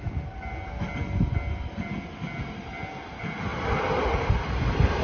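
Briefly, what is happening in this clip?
A JR West 225 series 5100 subseries electric train runs in alongside the platform.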